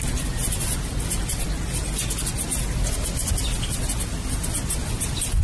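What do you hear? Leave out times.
A knife cutting ingredients: quick, irregular, light scratchy ticks.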